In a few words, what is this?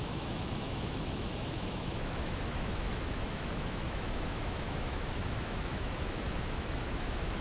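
pink noise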